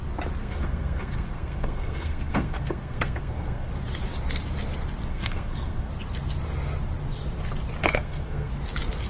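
Scattered light clicks, crinkles and rustles of cardboard and packing material being handled as a new fan motor is unpacked, with a sharper click about eight seconds in, over a low steady hum.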